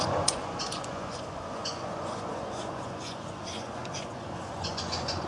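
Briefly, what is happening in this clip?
Threaded aluminium parts of a fire piston being screwed together by hand.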